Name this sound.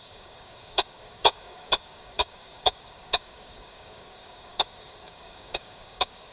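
spirit box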